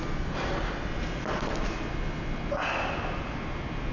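A single sharp knock about one and a half seconds in, followed by a few lighter taps, then a short, sharp exhale near three seconds, over quiet room tone.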